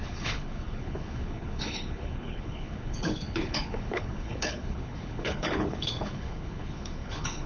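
Scattered light metallic clinks and taps of pots and kitchen utensils over a low steady background, most of them in the second half.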